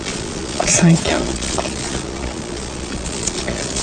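Mostly quiet room tone, with a brief soft whispered vocal sound about a second in.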